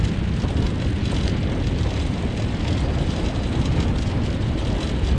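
Steady rumble and gravel crunching of a rig rolling along a gravel track, pulled by a four-dog Siberian husky team.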